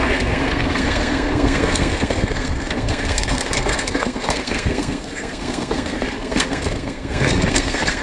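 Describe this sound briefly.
Mountain bike rolling fast down a dirt forest trail: a steady low rumble of tyres and rushing air on the bike-mounted microphone, with frequent clicks and rattles from the bike over bumps and roots.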